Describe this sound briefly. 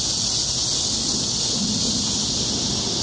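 Outdoor ambience among bamboo: a steady high-pitched insect chorus, with wind and rustling leaves underneath.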